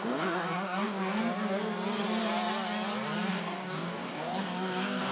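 A pack of small two-stroke youth motocross bikes racing, many engines running at once, their pitches rising and falling as the riders rev and shift.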